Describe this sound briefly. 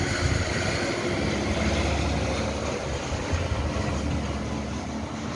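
Steady rain falling on a city street, with wind rumbling on the microphone.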